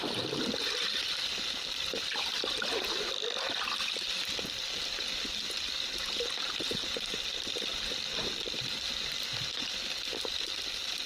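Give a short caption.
Underwater ambience picked up by a camera resting on the sea bed: a steady hiss dotted with many small clicks.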